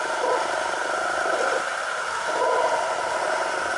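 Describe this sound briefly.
Muffled underwater noise heard through a camera's waterproof housing: a steady hiss with a handful of brief, soft gurgles.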